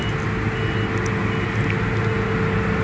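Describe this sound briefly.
Claas Jaguar forage harvester running steadily under load while chopping maize, a constant engine drone with a steady whine.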